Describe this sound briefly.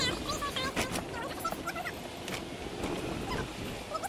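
Many short bird chirps, faint and scattered, over a low steady rumble from riding along a golf cart path.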